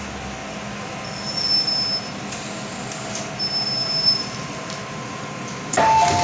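MTR M-Train electric multiple unit standing at a station platform with a low steady rumble, and a faint high whine twice. About five and a half seconds in, the doors open with a sudden rush of air and noise, followed by a repeating two-tone door chime.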